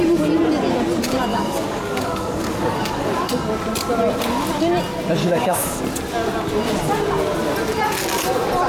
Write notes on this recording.
Recording the clients in the supermarket just before Christmas.